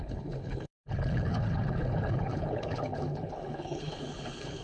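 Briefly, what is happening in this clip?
Scuba diver breathing through a regulator, heard underwater.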